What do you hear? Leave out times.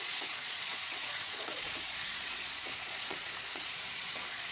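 Prawns sizzling in oil and masala paste in a frying pan while a spatula stirs and turns them. Many light scraping clicks are scattered through a steady hiss.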